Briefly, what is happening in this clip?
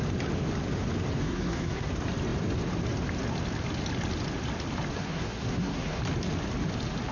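Heavy rain pouring steadily during a thunderstorm, with a low rumble of thunder.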